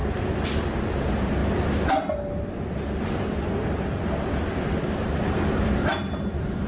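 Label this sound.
sledgehammer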